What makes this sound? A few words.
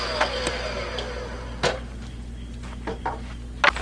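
miter saw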